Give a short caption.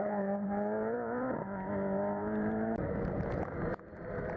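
Rally car engines at full throttle: a Mk2 Ford Escort accelerates away with its revs climbing.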